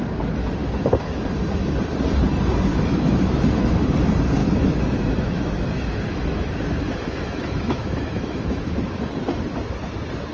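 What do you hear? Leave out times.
A mixed freight train's cars (gondola, flatcars, tank cars) rolling past at close range: a steady rumble with wheel clatter over the rails.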